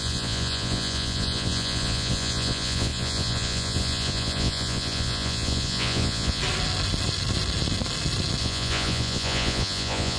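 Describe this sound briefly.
Wire-feed welding arc burning without a break, a steady crackling hiss, as one pass of a multi-layer weld is laid.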